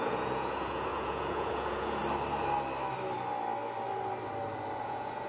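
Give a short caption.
Abrasive chop saw cutting through 1-inch mild steel strapping, the cut-off wheel grinding steadily through the metal with a continuous whine.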